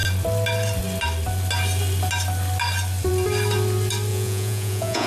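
Hot ghee with fried cashews, chironji nuts and raisins sizzling as it is poured onto payasam.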